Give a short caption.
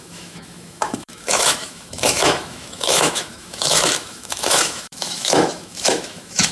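Knife cutting onion on a wooden chopping board. Scattered single cuts come first.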